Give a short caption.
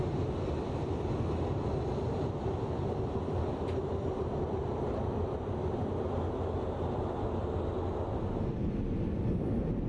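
Boeing 737-800's CFM56-7B turbofan engines running as it taxis.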